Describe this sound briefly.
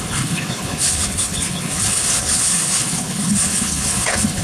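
Irregular bursts of rustling and scraping from hands working food in a metal bowl.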